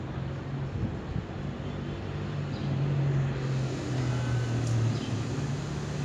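Steady city traffic noise with a low engine drone, getting a little louder about two and a half seconds in.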